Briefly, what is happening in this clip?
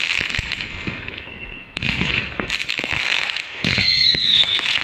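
Fireworks going off in quick succession.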